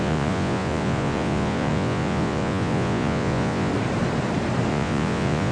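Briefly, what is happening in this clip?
Shallow river running over rocks and riffles: a steady, even rush of water.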